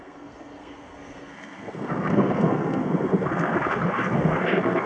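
Wind buffeting the camera microphone on a moving bicycle: a low steady rush at first, then loud, gusty rumbling from about two seconds in.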